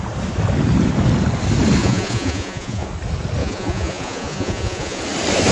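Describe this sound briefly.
Small waves washing up onto a sandy beach.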